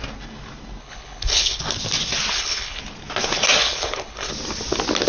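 Paper inner sleeve rustling and crinkling as a vinyl LP is handled and slid into it, in two main spells with a few sharp clicks.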